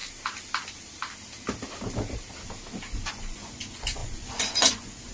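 Even, sharp ticks about three a second, then the plastic wrapping of a vacuum-packed mattress being handled: soft thumps and rustling, with a short, sharp crinkle about four seconds in, the loudest sound.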